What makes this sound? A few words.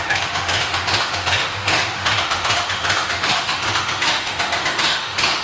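motorcycle engine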